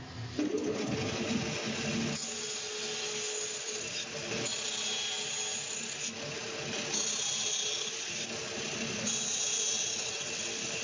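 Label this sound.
band saw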